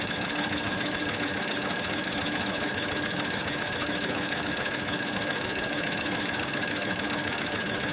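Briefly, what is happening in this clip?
Datamax I-Class Mark II thermal label printer running a continuous print job, its motor feeding barcode labels past the printhead with a steady high whine.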